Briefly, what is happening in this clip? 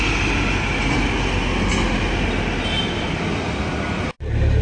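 Steady road and engine noise of a moving motor vehicle.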